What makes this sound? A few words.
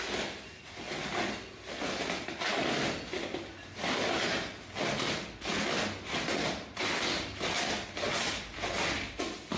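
blowing breath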